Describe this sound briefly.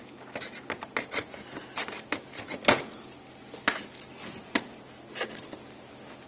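Irregular sharp plastic clicks and taps as push clips on a Chevy Tahoe's top trim panel are pried up and popped loose with a small trim tool, one clip after another.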